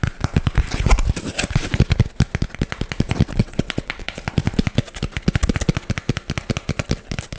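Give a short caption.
A piece of cardboard rubbed and scratched close to a microphone in long continuous strokes, with brief pauses between them.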